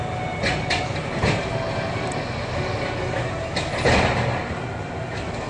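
Automated side-loading garbage truck working a cart with its hydraulic lift arm: engine running steadily, a few light clicks, then a loud metallic bang about three and a half seconds in that rings and fades as the cart is lifted toward the hopper.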